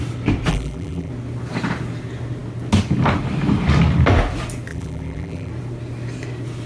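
A few knocks and clatters of household things being handled, like a cupboard or drawer being worked, the loudest just before four and a half seconds in. Underneath runs a steady low hum from a ceiling fan.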